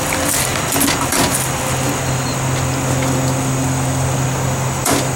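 A few sharp clicks and knocks from a small plastic tub being handled on a wooden railing, two of them louder, about a second in and near the end, over a steady low hum.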